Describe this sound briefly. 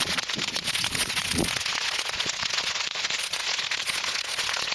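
Dry prairie grass burning: a dense, continuous crackling and popping of the flames, steady throughout.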